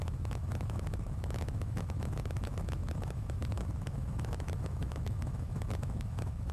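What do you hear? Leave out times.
Steady rush of wind over the microphone of a wing-mounted camera on a tandem hang glider in flight: a loud, even, low rumble with fine flutter through it.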